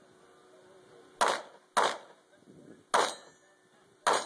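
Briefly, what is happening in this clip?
Six pistol shots fired one at a time.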